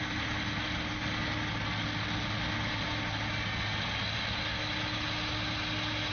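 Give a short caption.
Claas Lexion 570C combine harvester working through standing maize with its corn header: the engine and machinery run at a steady, unchanging drone.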